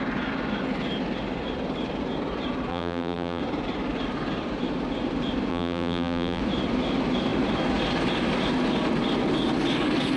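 Steam locomotive hauling a passenger train as it approaches, growing steadily louder over the last few seconds, with a faint high-pitched pulse about four times a second.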